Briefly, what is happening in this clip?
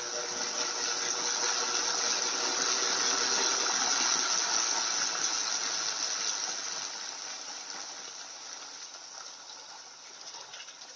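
Electrolux LTE 12 top-loading washing machine running with a load of microfibre blankets: a steady motor hum with water sloshing in the tub.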